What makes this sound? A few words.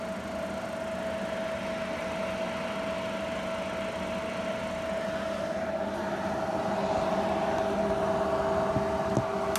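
cooling fan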